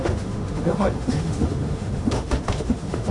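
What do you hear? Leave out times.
Indistinct, low murmuring voices with scattered sharp clicks and knocks.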